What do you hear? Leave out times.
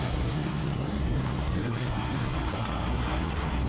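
Motorcycle engine running steadily on the move, under a constant rush of wind and road noise.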